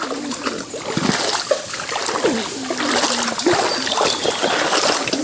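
Shallow stream water sloshing and splashing as several children wade through it and dip nets and bags, with many small irregular splashes.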